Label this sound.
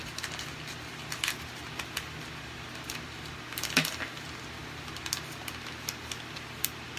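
rhinestones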